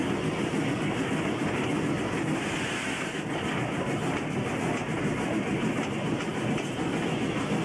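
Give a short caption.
Steam locomotive running along the line, heard from on board: a steady running noise with the clickety-clack of the wheels over rail joints.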